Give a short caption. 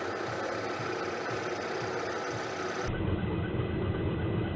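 Machine drill running while a sharp twist drill cuts into brass.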